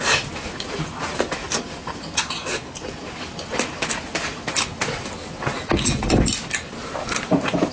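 Close-up mouth sounds of eating a thin pancake wrap: chewing and lip smacks, made up of many short, crisp clicks. A louder, dull thump comes about five and a half seconds in.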